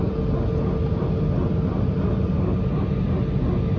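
Jet airliner cabin noise on the approach to landing: engines and airflow make a steady low rumble with a constant hum over it.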